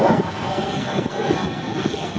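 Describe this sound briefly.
Sounds Air Pilatus PC-12's single Pratt & Whitney PT6A turboprop climbing out after takeoff and passing close overhead.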